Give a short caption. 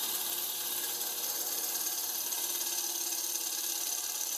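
Wood lathe spinning a cherry blank while a gouge trues up its outside across the grain.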